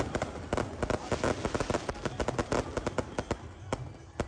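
Firecrackers packed into a burning Ravan effigy going off in a rapid, dense string of bangs that thins out near the end.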